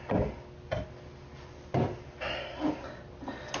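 Hand tools being handled on a wooden work board: four separate sharp clicks and knocks, the loudest about a third of a second in and about two seconds in. Yellow-handled wire strippers are laid down on the board and a soldering iron is picked up.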